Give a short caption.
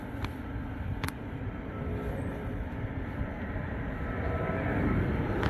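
An 800-watt electric kettle rumbling at the boil with its half litre of water.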